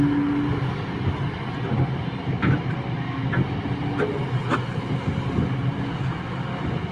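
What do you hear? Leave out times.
Kobelco SK200 hydraulic excavator's diesel engine running steadily under working load.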